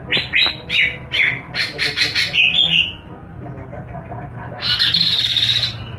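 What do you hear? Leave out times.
Caged songbird singing. It gives a buzzy, rattling trill.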